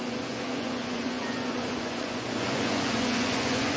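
Motorboat engine running steadily with a low, even hum, growing louder about two and a half seconds in.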